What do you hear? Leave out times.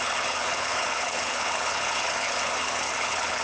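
A 16mm film projector running: a steady mechanical whir with an even hiss and a constant hum that does not change at all.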